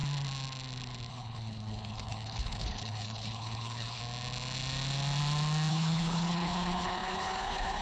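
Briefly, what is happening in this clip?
Rotax MAX FR125 single-cylinder two-stroke kart engine at racing speed, heard on board the kart.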